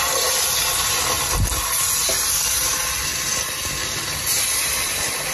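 Chicken drumsticks sizzling as they fry in hot oil in a kadhai, the sizzle starting as the pieces go in and gradually getting quieter. A single soft low thump about one and a half seconds in.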